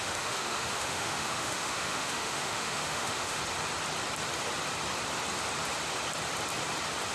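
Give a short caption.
Heavy rain falling steadily.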